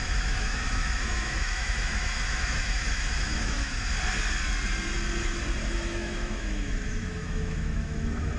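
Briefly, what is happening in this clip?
BMW E36 328is's straight-six engine heard from inside the cabin at speed on track, over heavy road and wind noise.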